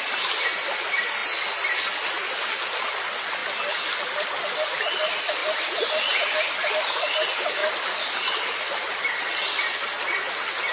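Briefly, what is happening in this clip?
Steady rushing, water-like hiss with a faint high whine, joined at times by a rhythmic chirping pulse that starts and stops several times.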